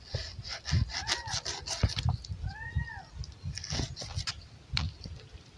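Light clicks and taps of a knife cutting raw pork by hand, with two faint, short cat meows, rising then falling in pitch, about one and two and a half seconds in.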